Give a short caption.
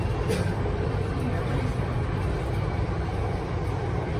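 Inside an Alstom Metropolis M5 metro train running through a tunnel: a steady low rumble of wheels and running gear.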